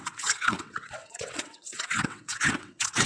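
Freezer frost being chewed close to the microphone: a steady run of crisp ice crunches, about two to three a second.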